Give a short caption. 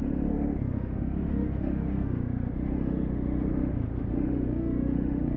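A 250cc single-cylinder dual-sport dirt bike engine running steadily under way on a trail.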